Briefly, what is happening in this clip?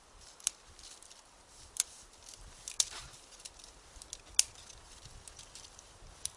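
Dry dead twigs being snapped off a pine trunk by hand: a string of sharp, irregular snaps and cracks, with softer crunching between them.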